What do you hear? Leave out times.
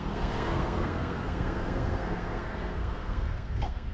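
Wind rumbling on a bike-mounted action camera's microphone over road noise while riding uphill.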